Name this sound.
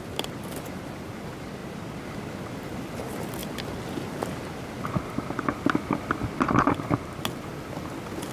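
twigs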